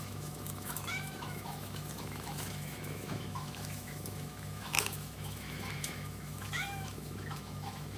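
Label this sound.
cat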